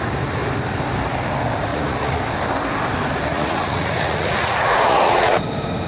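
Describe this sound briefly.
Jet engine noise of F-35A Lightning II fighters, their single Pratt & Whitney F135 engines at high power for takeoff and climb-out, in several clips joined by abrupt cuts. The noise swells and sweeps down in pitch as each jet passes.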